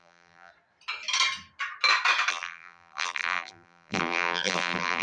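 Dishes and cutlery clattering and clinking as they are taken out of a dishwasher and put away, in several bursts, the longest near the end.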